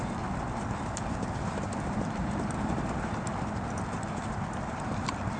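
Hoofbeats of a Missouri Fox Trotter gelding moving under saddle on arena dirt, with a couple of sharp clicks.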